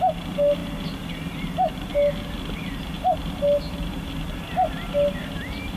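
Common cuckoo (Cuculus canorus) calling its two-note 'cuckoo', a higher note dropping to a lower one. It calls four times, about every second and a half, with faint chirps of other small birds behind.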